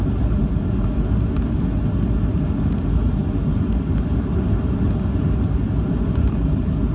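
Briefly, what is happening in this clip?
Jet airliner cabin noise on approach with flaps extended: a loud, steady low rumble of engines and airflow, with faint steady whining tones over it.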